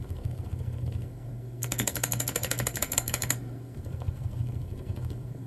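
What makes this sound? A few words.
mechanical keyboard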